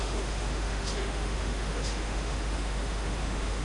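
Steady hiss of background noise with a low hum underneath, even and unchanging, with no distinct sound event in it.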